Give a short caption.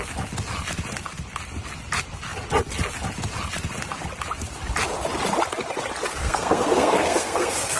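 Footsteps in sandals crunching on dry pine needles and twigs: irregular sharp steps.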